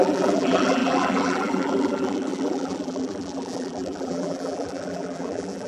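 G-scale model train of Santa Fe diesel locomotives rolling past on garden railway track, its wheels and motors running as a steady rumble. The sound is loudest at first and fades over a few seconds as the train rounds the curve and moves away.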